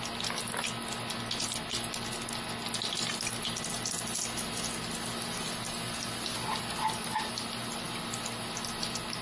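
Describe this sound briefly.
Samosas frying in hot oil in a deep pressure-cooker pot.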